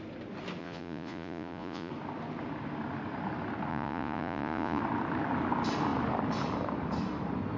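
A motor vehicle passing along the street, its noise swelling to a peak about five and a half seconds in and then easing off, with the walker's footsteps clicking at a steady pace.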